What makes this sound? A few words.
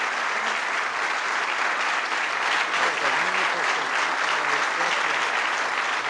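applause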